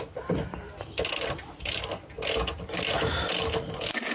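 Hand ratchet with a hex (Allen) bit socket clicking in short runs as it turns in the Allen-head bolts holding a brake backing plate to the rear hub.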